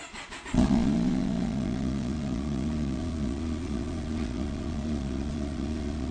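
A Can-Am Maverick X3's turbocharged three-cylinder Rotax engine starting about half a second in with a brief flare, then settling into a steady idle.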